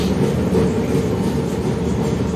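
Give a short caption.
Cabin noise of a LiAZ-677M city bus under way, heard from the front beside the driver. Its ZIL V8 petrol engine and transmission give a steady low drone, with road rumble from the wet street underneath.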